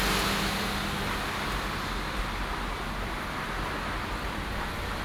Sec., Longhua St., Zhongli Dist., Taoyuan City - At the traditional market entrance
At the traditional market entrance, Traffic sound, Binaural recordings, Sony PCM D100+ Soundman OKM II
Taoyuan City, Taiwan, 29 November 2017, 08:51